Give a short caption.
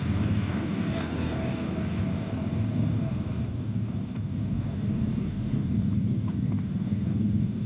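A steady low mechanical rumble runs throughout.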